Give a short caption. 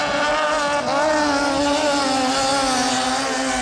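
Engines of two racing longtail boats running flat out at high revs in a loud, steady whine.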